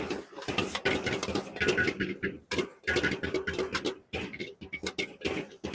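Metal ladle scraping and knocking against a wok as vegetable noodles are stir-fried and tossed: a fast, uneven run of clanks and scrapes.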